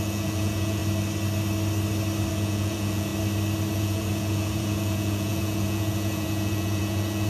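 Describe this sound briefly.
Numatic Henry cylinder vacuum cleaner running steadily.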